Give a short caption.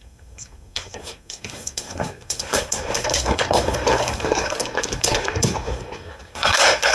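A dog nosing at the Nina Ottosson Dog Hide N Slide, a plastic puzzle feeder, as it hunts for treats.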